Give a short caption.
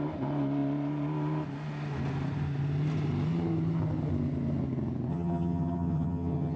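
Lada saloon rally cars driven hard at speed, one after another.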